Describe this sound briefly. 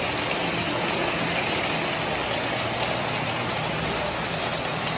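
Three-rail O-gauge model trains running on tinplate track.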